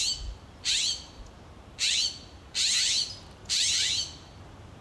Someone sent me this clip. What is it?
Soundscapes > Nature
Bluebirds & amp; evening breeze , this is a sound that jays make while protecting their nest, most likely our cat Ru is somewhere near .